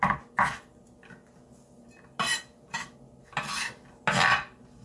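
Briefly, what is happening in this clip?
Chef's knife on a bamboo cutting board.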